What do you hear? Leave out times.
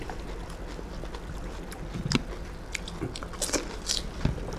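Two people eating fuchka (pani puri) at speed: crisp hollow fried puri shells filled with sour water crunching and being chewed, with irregular sharp crackles and clicks throughout.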